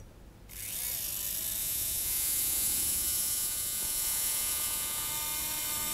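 Dental surgical handpiece drill starting about a second in, its whine rising in pitch as it spins up and then holding steady while it drills a pilot hole through a thin graft plate into a model jawbone.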